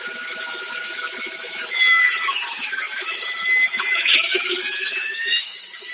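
Electric winch on a Jeep's front bumper running with a steady whine as it reels in and its line draws taut, over the sound of running water.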